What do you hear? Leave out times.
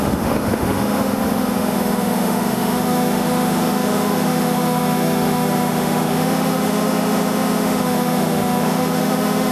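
DJI Phantom 2 quadcopter's motors and propellers droning steadily, heard from the camera on board.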